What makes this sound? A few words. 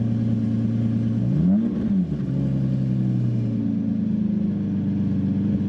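car engine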